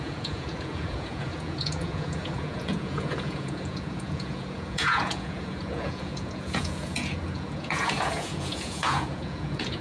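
A metal spoon stirring chicken curry in a pot of thick coconut-milk sauce, with several sharp knocks and scrapes of the spoon against the pot in the second half, over a low steady simmering sizzle.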